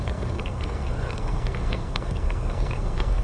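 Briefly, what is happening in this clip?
Chewing a crunchy popielak, a flour-and-water flatbread mixed with white wood ash and baked on campfire embers: irregular small crisp crunches. The ash grit and the slightly burnt crust make it crunch in the teeth.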